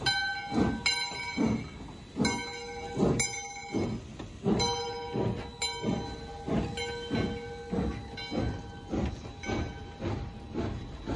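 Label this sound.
steam locomotive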